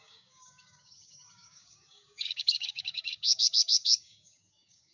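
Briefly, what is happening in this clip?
Caged flamboyan songbird singing.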